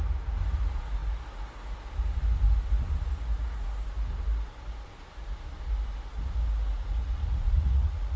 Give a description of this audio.
conventional omni mics plus contact mic